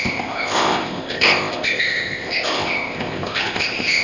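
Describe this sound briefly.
Badminton rally.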